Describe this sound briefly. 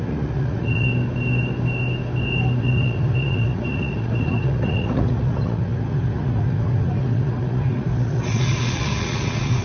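Double-deck suburban train's door-closing warning: a single beep.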